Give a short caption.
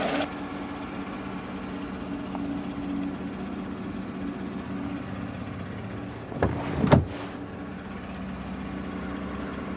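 2014 Chevrolet Silverado 1500's V6 engine idling steadily with the hood open.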